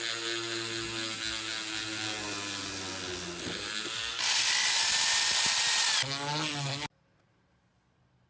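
Handheld rotary tool spinning a small drill bit and boring a hole through a thin wooden strip. The motor runs with a steady whine, a loud hiss of cutting comes in about four seconds in, and the sound cuts off abruptly near the end.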